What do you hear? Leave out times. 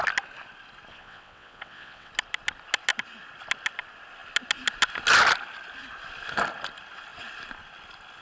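Whitewater river splashing over a camera riding at the surface of the rapids.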